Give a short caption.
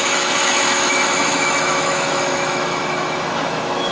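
JR West 115 series electric train starting to pull away from the platform.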